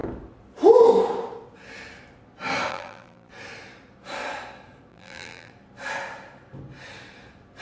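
A man panting hard, catching his breath after exertion: loud, heavy breaths about one a second, with a voiced gasp about half a second in.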